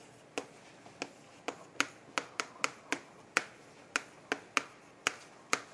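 Chalk on a chalkboard as words are written by hand: a quick, irregular run of light, sharp taps and clicks, about three a second, as the chalk strikes and lifts between strokes.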